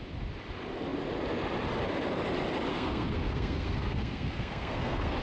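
Ocean surf washing over rocks, a steady rushing that swells in the middle, with wind buffeting the microphone in low gusts.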